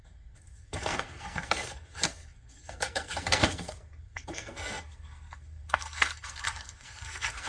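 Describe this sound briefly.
Plastic and anti-static bag packaging rustling and crinkling as it is handled, with scattered small clicks and taps of parts and cardboard being moved.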